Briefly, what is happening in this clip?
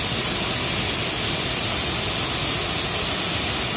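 Waterfall pouring in many streams over a rock face into a pool: a loud, steady rush of falling water, heavy in hiss.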